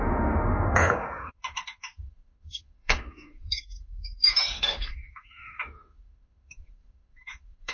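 Light metallic clicks and clinks of small metal parts being handled by hand, as single strokes with a short cluster about four and a half seconds in. A steady rushing noise runs under the first second and a half, then stops.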